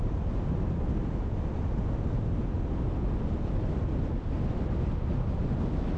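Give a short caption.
Steady rush of wind and road noise from a moving car, with wind buffeting the microphone; the noise is heaviest in the low rumble and does not change.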